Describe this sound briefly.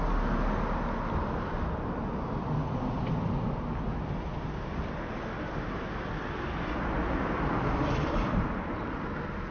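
Road traffic.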